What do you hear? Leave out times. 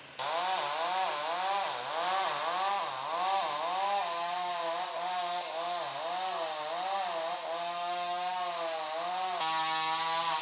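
Chainsaw cutting a felled log.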